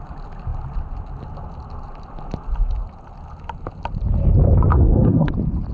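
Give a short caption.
Muffled underwater sound picked up by a submerged action camera: low sloshing and gurgling water.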